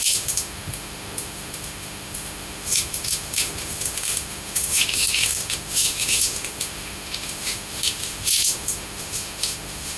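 Thin clear plastic glue packet crinkling and crackling as it is twisted and squeezed in the hands, in irregular bursts of sharp crackles, the loudest right at the start and again near the end.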